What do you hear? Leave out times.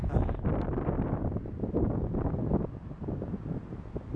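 Wind buffeting the microphone of a handheld camera in uneven gusts, with rustle from the camera being moved about.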